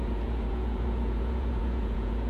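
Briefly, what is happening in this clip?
Steady low hum with an even hiss, unchanging throughout, with no distinct events.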